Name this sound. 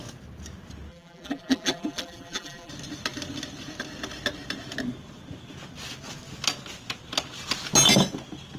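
metal parts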